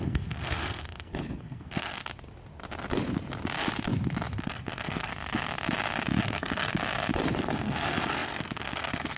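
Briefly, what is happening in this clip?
Fireworks display: a rapid, irregular run of aerial shell bursts and sharp reports with crackle.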